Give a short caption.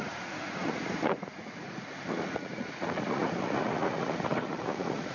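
Mack, Kenworth and Western Star prime movers driving slowly past one after another, their diesel engines running.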